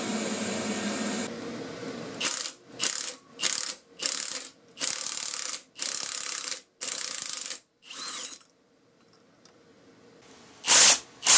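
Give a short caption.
Light metal clinks.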